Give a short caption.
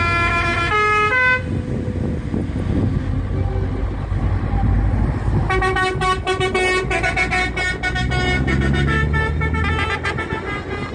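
Heavy trucks in a slow convoy with their diesel engines running, and multi-note air horns sounding short tunes of stepped notes several times.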